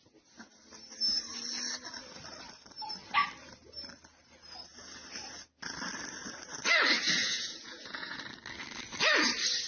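Small long-haired Chihuahua growling and snapping, with two loud barks falling in pitch about six and a half and eight and a half seconds in.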